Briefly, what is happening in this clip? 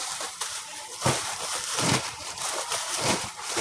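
Clear plastic bags and wrapping crinkling and rustling irregularly as bundles of folded clothes are handled and pushed into them.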